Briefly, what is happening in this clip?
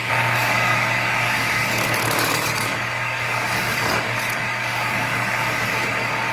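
Horizontal mortising machine running steadily, its spinning bit cutting a mortise into a wooden table leg.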